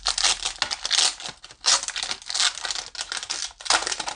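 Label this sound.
foil wrapper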